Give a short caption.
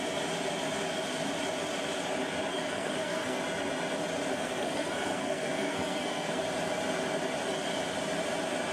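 Hand-held gas torch burning steadily.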